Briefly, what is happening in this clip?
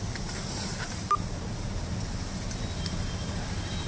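Cardboard shipping box being slit open and its flaps folded back by hand.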